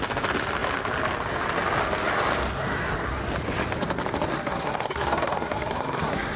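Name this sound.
skateboard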